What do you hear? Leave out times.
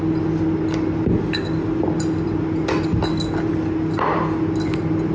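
A rolling pin working chapati dough on a rolling board: scattered light knocks and clicks.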